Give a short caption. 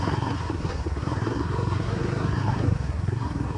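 Motorcycle engine running steadily under load while riding a rough offroad track.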